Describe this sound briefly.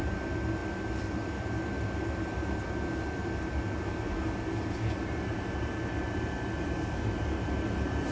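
Tram running along its tracks, heard from inside at the front.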